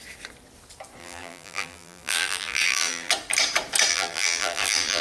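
Even metallic ratcheting clicks, about four a second, start a couple of seconds in as the press setup is worked. The press is pushing the old sleeve off a GM 4T40E/4T45E transaxle stub shaft held in a bearing puller.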